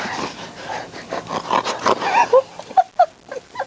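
A person making playful wordless monster noises behind a rubber Halloween mask: breaths, then short pitch-bending yelps, breaking into choppy bursts of laughter near the end.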